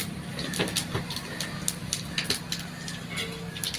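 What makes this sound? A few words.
cooking fire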